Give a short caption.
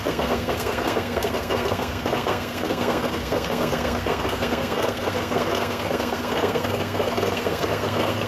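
Rain pattering steadily, with many small ticks of drops striking close by.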